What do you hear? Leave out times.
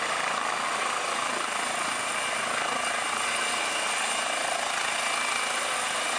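Eurocopter EC135 trauma helicopter running with its rotor turning: a loud, steady high turbine whine over the rush of the rotor.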